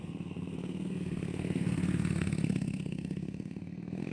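Harley-Davidson motorcycle V-twin engine running with a pulsing exhaust beat. It swells to its loudest about one and a half seconds in and eases off, then the pitch starts to climb near the end as it revs up.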